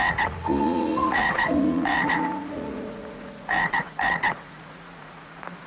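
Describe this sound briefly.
Frogs croaking.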